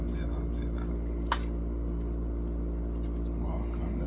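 Plastic clicks from a small DJI folding drone being handled as its arms are unfolded, with one sharp click about one and a half seconds in, over a steady low hum.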